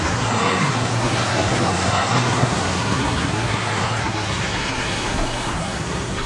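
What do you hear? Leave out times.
City street ambience: a steady wash of traffic noise.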